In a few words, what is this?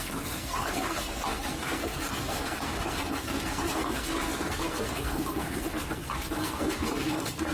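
pouring water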